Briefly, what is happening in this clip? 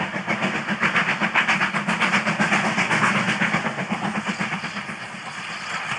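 Steam locomotive hauling a passenger train past, its exhaust and running gear loud and steady.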